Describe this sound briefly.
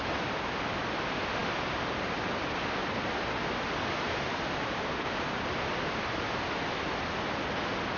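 A loud, steady hiss that does not change at all, with no other sound in it.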